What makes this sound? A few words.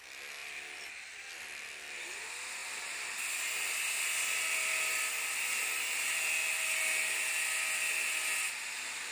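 power tool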